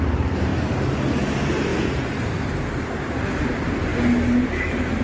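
Road traffic on a city street: a steady rumble of car engines and tyres passing, with a short, louder steady note about four seconds in.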